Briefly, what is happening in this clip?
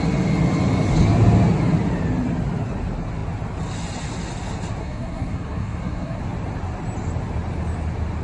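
Front-end loader garbage truck's engine running under load, with a whine that falls away.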